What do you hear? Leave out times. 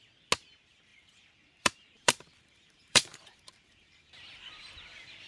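A billhook chopping into a wooden stick.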